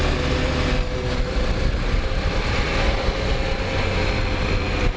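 Honda XRE 300 single-cylinder motorcycle engine running steadily at cruising speed, mixed with wind and road noise at the rider's helmet.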